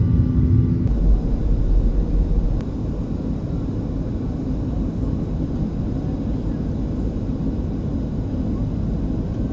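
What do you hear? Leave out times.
Car driving.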